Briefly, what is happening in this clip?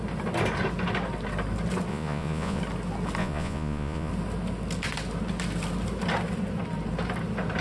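JCB backhoe loader's diesel engine running steadily under digging work, with scattered sharp knocks and clanks from the bucket working rock and soil.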